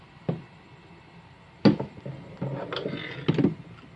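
Air fryer's clear cooking bowl and wire rack being handled and pushed back into the fryer: a sharp knock, then about a second of scraping and rattling that ends in a few clunks as the bowl goes home.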